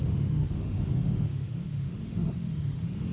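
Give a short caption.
Vehicle engine running while driving through traffic, its pitch rising and falling with speed, under heavy wind rumble on the microphone. A few short high-pitched tones come through.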